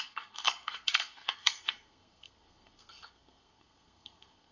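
Kitchen scissors snipping through a king crab leg's hard shell: a quick run of crisp crunching snips for about two seconds, then a few faint clicks.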